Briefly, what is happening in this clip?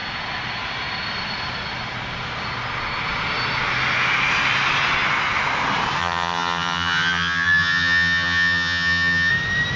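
Boeing 767-400ER's twin turbofan engines spooling up to takeoff thrust.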